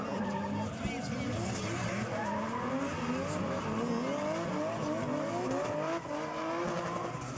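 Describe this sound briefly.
Two drift cars in a tandem slide, their engines revving up and down again and again while the rear tyres spin and skid on the asphalt, throwing off heavy smoke.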